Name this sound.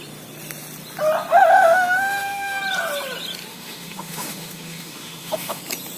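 rooster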